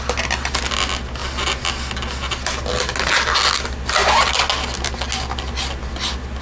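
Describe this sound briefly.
Inflated latex twisting balloons squeaking and rubbing against each other and against the hands as the finished balloon elephant is handled and shaped, in a run of short scratchy squeaks.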